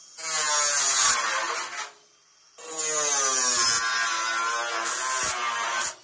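Handheld power tool cutting into corrugated iron sheet: its motor whine with a harsh metal-cutting hiss, run in two bursts with a short pause about one and a half seconds in. The pitch sags a little during the first burst as the motor takes the load.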